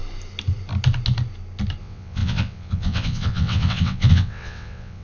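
Computer keyboard typing: quick runs of keystrokes that stop about three-quarters of the way through, leaving only a steady low hum.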